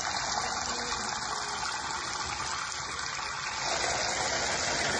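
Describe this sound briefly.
Water running steadily into a bathtub as it fills.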